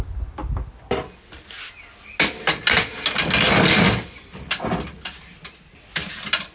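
A trolley jack being worked under the front of a car: metal clicks, knocks and clatter, with a longer, denser rattling stretch about two seconds in that lasts some two seconds.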